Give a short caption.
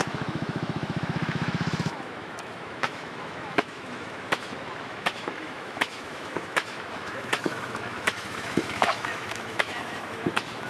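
Kitchen knife cutting raw chicken on a plastic cutting board.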